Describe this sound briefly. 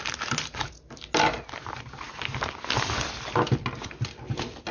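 Clear plastic packaging bag crinkling and crackling as it is opened and a power strip with a coiled cord is pulled out.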